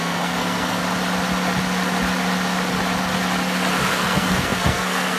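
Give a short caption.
Holden VY LS1 V8 electric radiator fan running on high speed, bench-tested: a sharp click.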